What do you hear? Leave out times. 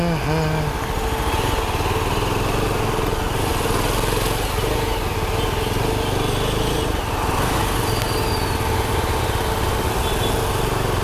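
Motorcycle engine running steadily at low speed, heard from the rider's seat.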